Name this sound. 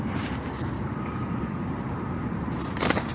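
background noise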